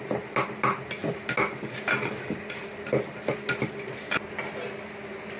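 Spatula scraping and knocking against the inside of a pressure-cooker pot as a dry minced chicken kofta masala is stirred and roasted dry, with a faint steady sizzle underneath. The strokes come irregularly, one or two a second, and stop about four seconds in, leaving only the sizzle.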